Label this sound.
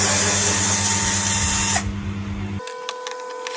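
electric screwdriver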